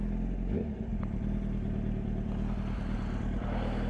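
Motorcycle engine running at a steady speed.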